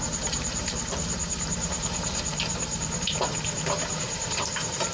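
Besan-batter-coated potato tikkis deep-frying in hot oil in a kadai: a steady sizzle with scattered crackles, and a perforated slotted spoon now and then clicking against the pan as the patties are turned, the sharpest click about three seconds in.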